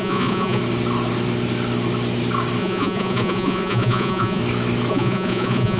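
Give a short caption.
Reef aquarium water circulation: steady trickling and splashing of water over a constant pump hum.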